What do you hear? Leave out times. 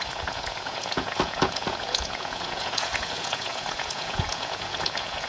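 Besan-battered potato slices deep-frying in hot oil in a steel pan: a steady sizzle full of small crackles and pops.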